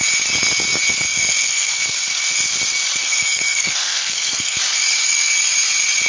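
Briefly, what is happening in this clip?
Electric angle grinder running with a steady high whine, its abrasive disc grinding rust off an iron pipe.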